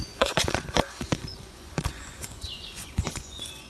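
A handful of sharp taps and clicks, bunched in the first second and then a few fainter ones: a Schleich plastic toy horse's hooves being tapped along the ground as it is made to walk.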